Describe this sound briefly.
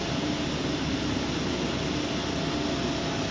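Electric shop machinery running, a steady whir and hiss over a constant hum, with no hammer blows.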